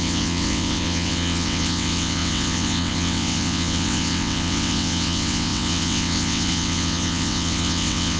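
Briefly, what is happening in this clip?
An engine running steadily at an unchanging speed.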